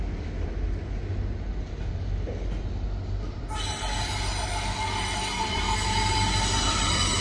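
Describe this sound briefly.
Freight train rolling by on the rails with a steady low rumble.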